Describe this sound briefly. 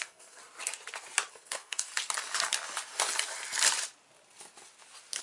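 Plastic snack wrappers crinkling and rustling as a hand rummages through a cardboard box.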